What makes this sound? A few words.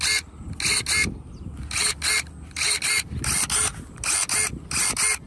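pruning shears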